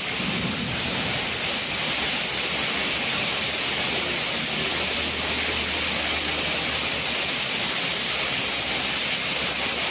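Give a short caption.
Heavy rain hissing steadily on the road and streaming off a roof edge.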